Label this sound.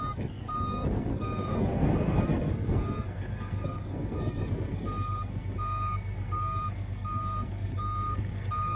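backup alarm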